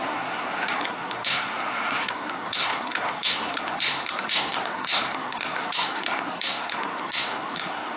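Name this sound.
clicks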